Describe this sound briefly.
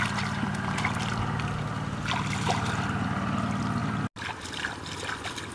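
Shallow water trickling and sloshing as someone wades and reaches into a paddy-field channel, over a low steady hum.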